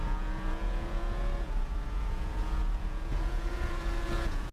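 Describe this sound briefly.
Lamborghini Huracán LP610-4's 5.2-litre V10 at full throttle, heard from inside the cabin, its note climbing through the gears while wind and road noise build at top speed.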